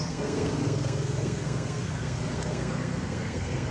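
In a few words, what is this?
background noise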